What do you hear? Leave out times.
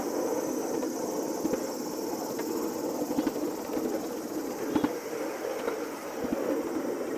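Ride-on miniature steam railway train running along its track, heard from on board: a steady rumble with occasional clicks.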